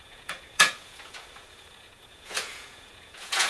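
A sharp click about half a second in as a mobile phone is set down on a sink counter, with a couple of softer taps, then newspaper pages rustling near the end.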